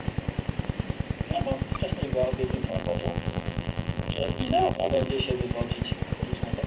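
A voice speaking indistinctly over a rapid, regular low thumping pulse, about nine beats a second, running under it without a break.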